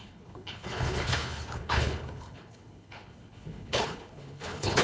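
Handling sounds at a baklava work table: a sliding, swishing stretch as a large sheet of phyllo dough is smoothed by hand. Then a couple of sharp knocks about four and five seconds in.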